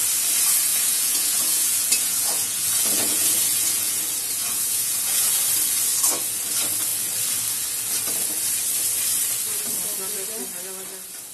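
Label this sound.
frying food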